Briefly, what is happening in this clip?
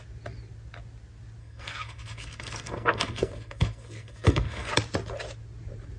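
Paper rustling and crinkling as a paperback manga volume and a folded paper insert are handled, in short irregular bursts.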